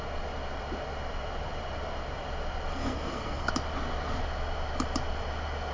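Computer mouse clicking: two quick double clicks about a second and a half apart, over a faint steady low hum.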